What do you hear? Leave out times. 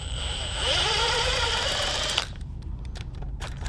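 Metal tools clicking and clinking against each other and the engine's studs.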